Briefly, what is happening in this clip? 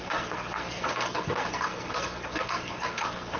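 Small hand screwdriver turning screws into the sheet-metal cover of an NVR recorder: a run of light, irregular clicks and ticks.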